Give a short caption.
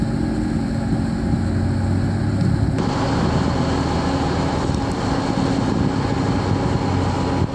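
Engine of heavy pile-driving equipment running steadily: an even, low machine drone with no hammer blows.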